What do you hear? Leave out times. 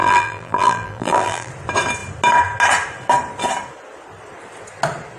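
A plastic spoon scraping and knocking against a frying pan and a metal pot while food is scraped from the pan into the pot: a quick series of clinks, each with a short ring.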